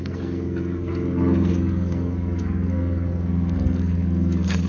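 A motor running steadily with a low droning hum, a little louder from about a second in. A few light clicks sound over it.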